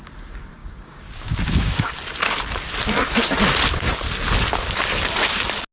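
Dry brambles and undergrowth rustling and crackling, as if being pushed through, with wind rumbling on the microphone. It starts about a second in and stops abruptly at a cut.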